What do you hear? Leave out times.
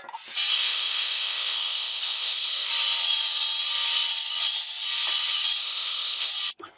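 A power saw with a thin blade cutting a brass plate, a loud steady whine that stops abruptly.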